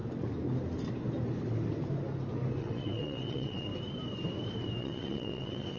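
Low background noise of a street crowd watching a procession, with a single thin, high tone that wavers slowly in pitch, starting about halfway through.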